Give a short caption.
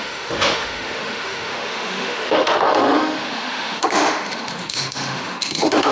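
Steel panel radiator being tapped and knocked with hand tools while it is set level on its wall brackets and its fittings are worked with an adjustable wrench. The knocks and scrapes come in short, repeated clusters.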